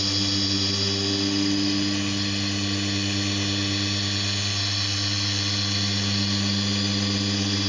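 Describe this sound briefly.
Ryobi cordless dual-action polisher running continuously while polishing car paint.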